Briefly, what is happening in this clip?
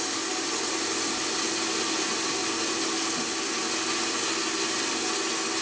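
Large floor-standing bandsaw running steadily and cutting through wooden boards.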